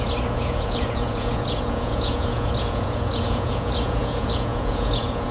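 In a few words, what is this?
animal chirping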